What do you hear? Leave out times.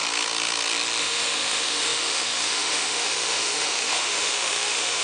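Two 12-volt cordless impact drivers running at once, hammering fasteners into wood in a timed race.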